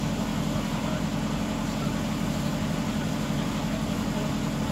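Steady low hum with an even hiss over it, constant throughout, with no rise and fall of breathing or snoring.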